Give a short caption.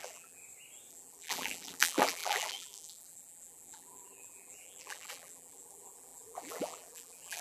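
A hooked fish splashing at the river's surface in several short bursts as it is hauled in on a hand-pulled line.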